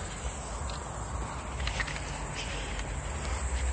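Crickets chirring steadily and high-pitched in long grass, over a low steady rumble.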